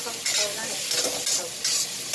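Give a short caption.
Metal spatula scraping and clinking against a stainless steel wok as chopped vegetables are stir-fried, with a steady sizzle of frying underneath.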